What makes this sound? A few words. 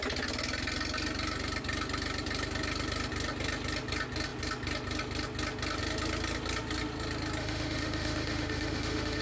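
tractor engine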